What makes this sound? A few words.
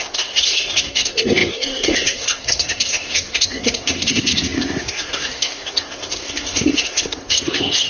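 cormorant chick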